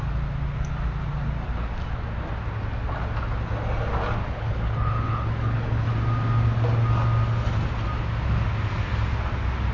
an excavator demolishing an old building, knocking over the walls with its bucket and crushing the rubble with its tracks.